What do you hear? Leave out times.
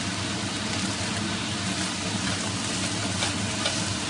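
Rice frying in a nonstick frying pan, a steady sizzle throughout.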